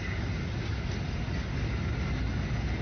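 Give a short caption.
Freight train of empty flat wagons rolling past, a steady low rumble of wheels on the rails.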